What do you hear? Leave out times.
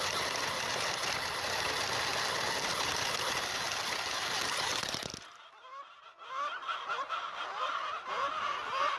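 RC car's motor and gears whining as it drives over a dirt lane, with wheel and gravel noise. It runs in a few short bursts.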